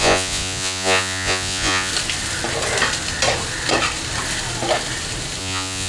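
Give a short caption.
Chopped onions, green chillies and scrambled egg sizzling in oil in a frying pan, stirred with a metal slotted spatula that scrapes and clicks against the pan at irregular moments.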